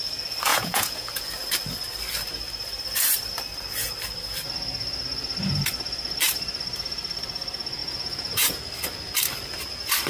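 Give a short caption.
Irregular sharp chops and cracks as a machete cuts hands of green bananas from the thick, fibrous bunch stalk, about a dozen strikes spaced unevenly, over a steady high insect buzz.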